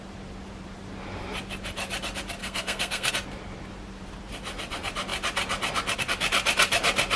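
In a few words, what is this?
grater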